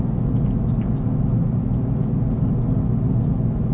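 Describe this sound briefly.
Steady low rumble of background room noise, with a few faint ticks.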